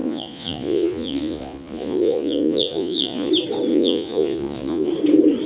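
Domestic pigeons cooing in a continuous low rolling murmur, with short high chirps from a bird repeating two or three times a second above it.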